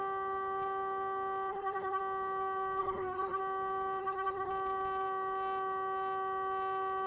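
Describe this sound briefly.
Electric motor and propeller of an FPV model aircraft, heard through its onboard camera.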